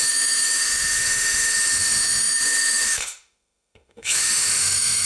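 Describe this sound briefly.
Cordless drill running in four separate bursts with a steady whine, each starting and stopping sharply, as four holes are drilled through a Tortoise point-motor guide plate into the wooden baseboard.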